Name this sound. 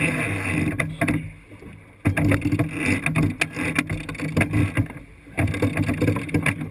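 water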